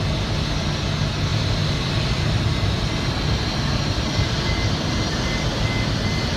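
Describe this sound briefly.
Boeing 737 jet engines idling as the airliner rolls up to the gate and stops, heard through the terminal glass.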